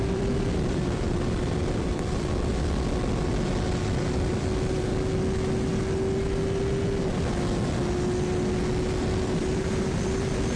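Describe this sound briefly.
Kawasaki Ninja ZX-10R's inline-four engine under way.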